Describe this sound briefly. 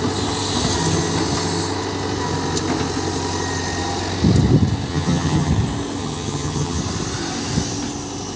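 Hitachi EX120-1 hydraulic excavator's diesel engine running steadily under digging load. Three louder spells of knocking and clatter cut through it as the machine works.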